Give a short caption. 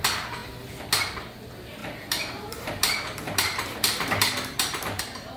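Hand pump on a deep-sea pressure-tube exhibit being worked, its handle clacking with each stroke.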